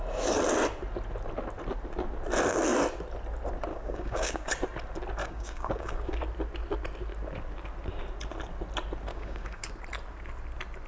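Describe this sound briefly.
Close-miked eating of noodles in broth.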